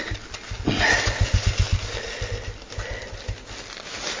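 Handling sounds as a paint dropper bottle's cap is worked open through a sheet of paper: light paper rustle, small clicks and a rapid, irregular run of soft low thumps.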